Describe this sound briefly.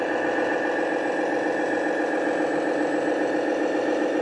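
Radio-controlled Volvo FH12 tipper truck model running.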